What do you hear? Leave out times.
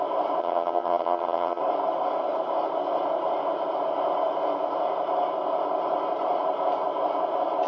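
Gauge 0 model of a DB V100 diesel locomotive running along the track, a steady scraping, rattling run of wheels and drive.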